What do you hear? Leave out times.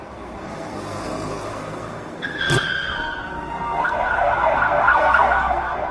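City traffic rumble with emergency-vehicle sirens: a fast yelping siren.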